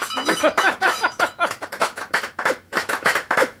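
A man laughing: a fast run of short, breathy bursts, several a second.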